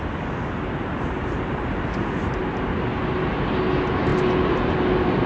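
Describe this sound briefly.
Freight train hauled by a DB class E94 electric locomotive rolling past.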